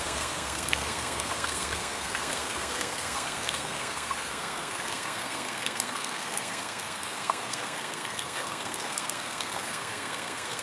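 Steady rain falling, an even hiss with scattered sharp ticks of drops.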